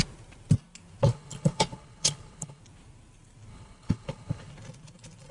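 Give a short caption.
Scattered sharp clicks and knocks of a metal hard-drive tray and its mounting screws being handled and fastened, in irregular clusters with silent pauses between.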